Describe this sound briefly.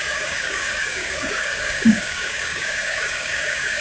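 LG MC-767W microwave oven running with a steady whooshing hum, its cooling fan blowing.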